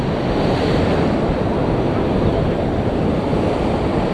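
Steady wash of sea surf breaking on the beach, with wind rushing on the microphone.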